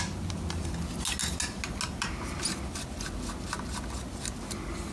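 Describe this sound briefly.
Phillips screwdriver backing out the small screws that hold a PS4 Pro hard drive in its metal caddy: scattered light clicks and ticks of the driver tip and metal parts being handled.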